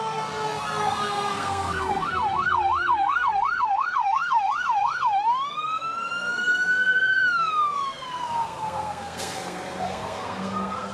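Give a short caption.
Fire engine sirens passing close by: a slow falling wail.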